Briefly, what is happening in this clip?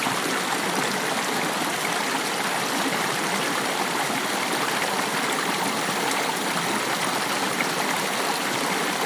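Running water of a forest stream: a steady, even rush of flowing water.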